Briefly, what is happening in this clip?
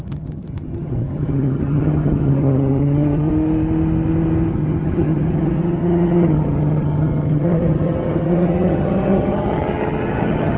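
Honda CBR1000RR's inline-four engine accelerating away from a standstill, its note climbing.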